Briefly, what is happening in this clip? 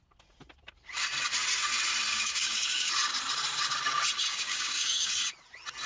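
Handheld die grinder running at high speed against the aluminium crankcase of a Yamaha GP1300R, cleaning out around a V-ground crack and stripping the paint.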